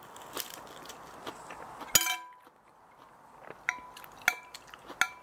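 A metal spoon clinking against a plate as food is scooped up. One loud, ringing clink comes about two seconds in, then three lighter clinks about a second apart near the end, with soft crackling of lettuce leaves before them.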